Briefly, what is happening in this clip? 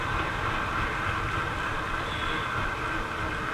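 Fat bike rolling along asphalt: a steady hum from the wide knobby tyres over low wind rumble on the microphone.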